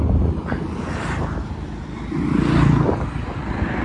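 Traffic passing on a highway: a motorbike or car engine with tyre noise swells and fades about two-thirds of the way in.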